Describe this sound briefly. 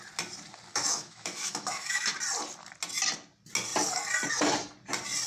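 Boiling water poured onto semolina roasted in ghee in a metal kadai.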